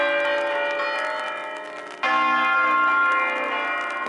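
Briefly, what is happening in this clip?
A full peal of eight church bells in B-flat, cast by Pruneri in 1911 with two recast by Cavadini in 1954, all swinging full circle together.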